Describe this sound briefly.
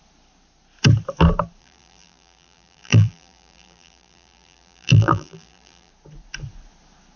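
Fire axe chopping branch stubs off a frozen spruce log.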